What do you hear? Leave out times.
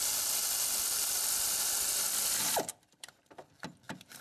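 Ratchet and socket on a long extension working the water pump pulley bolts: scattered ratchet clicks and metal clatter.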